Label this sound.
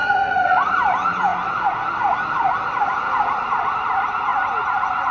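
siren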